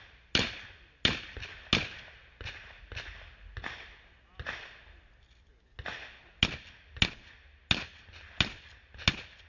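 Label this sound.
shotgun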